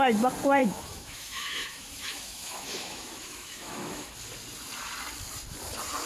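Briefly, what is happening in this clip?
Water hissing steadily from a handheld garden-hose spray nozzle as it sprays onto a car's wheel and body.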